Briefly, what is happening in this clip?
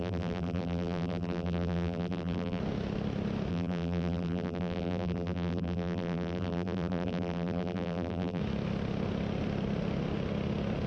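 Small single-cylinder four-stroke dirt-bike engine running at a steady, high speed while riding, with wind rushing over the microphone.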